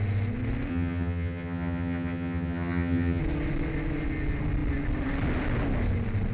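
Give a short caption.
Tricopter's electric motors and propellers buzzing steadily from close up. The pitch drifts up and down with throttle.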